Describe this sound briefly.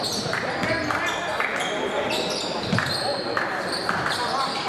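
Basketball being dribbled on a hardwood gym floor, with repeated sharp bounces, under players' and spectators' voices calling out, all echoing in a large gymnasium.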